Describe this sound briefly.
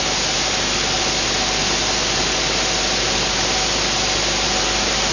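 Steady hiss with no distinct events, strongest in the high range: the background noise of a camcorder recording.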